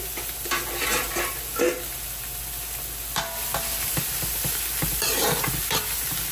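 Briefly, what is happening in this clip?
Chopped onion, celery and cilantro sizzling in hot olive oil in a large aluminium karahi.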